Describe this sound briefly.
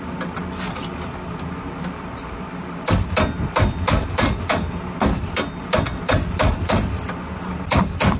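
Sharp metallic knocks of a steel tool driven by hand against a worn bearing inside an edger's spindle housing to force it out.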